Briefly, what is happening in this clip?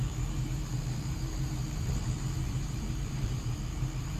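Boat engine running steadily while trolling, a low even drone with water and wind hiss over it.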